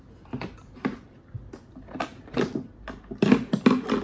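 Hand tools clicking and knocking against a moulded plastic tool case as they are handled and lifted from their slots, screwdrivers among them. The taps come more often and louder in the second half.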